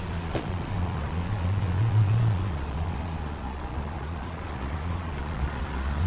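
Road traffic: a vehicle engine's low hum that swells and fades, over a steady noise of the street, with one sharp click a little under half a second in.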